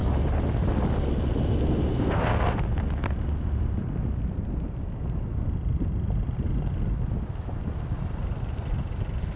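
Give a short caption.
Motorcycle riding along a gravel road: the engine runs steadily under a heavy rush of wind on the microphone and tyre noise from the loose surface.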